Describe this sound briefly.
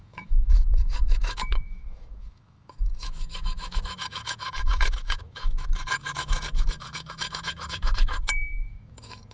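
Dirt being rubbed and scraped off a corroded old iron hinge: rough, scratchy rasping in bursts with short pauses.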